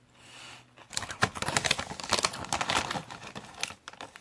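Plastic crisp packet crinkling and rustling as a hand rummages inside it, from about a second in until about four seconds in.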